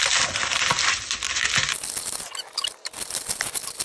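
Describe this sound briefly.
Plastic bubble wrap crinkling and rustling as it is pulled off a glass jar.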